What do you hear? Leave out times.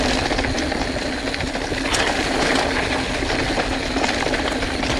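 Giant Fathom 2 hardtail mountain bike rolling fast over dry dirt and rocky trail, heard from a chest-mounted camera: knobby tyre noise and wind rush on the microphone, with a steady hum and scattered clicks and rattles from stones and the bike.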